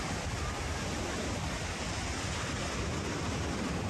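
Steady rushing noise of sea surf and wind, an even wash with no single wave or gust standing out.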